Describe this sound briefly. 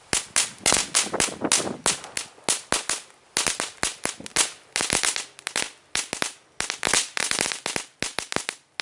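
'Fury' ground firework going off in the grass.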